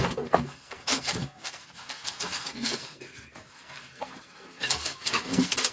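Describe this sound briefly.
Cleaning inside a shower cabin: irregular knocks, clatters and rubbing as the walls and tray are scrubbed.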